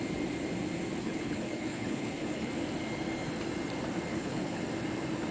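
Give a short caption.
GE90-115B turbofan of a Boeing 777-300ER at takeoff thrust, heard from inside the cabin as a loud, steady rushing noise with steady high whines on top.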